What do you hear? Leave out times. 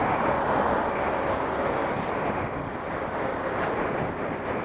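Steady riding noise from a moving bicycle: wind buffeting the camera's microphone and tyres rolling on wet pavement, with motor traffic passing alongside.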